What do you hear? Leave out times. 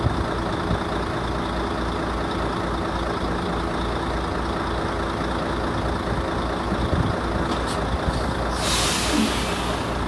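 Mercedes-Benz Actros truck's diesel engine running steadily at idle.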